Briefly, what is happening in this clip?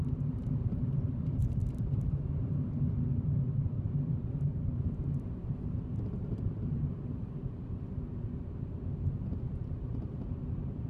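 Car engine and tyre rumble heard from inside the cabin while driving.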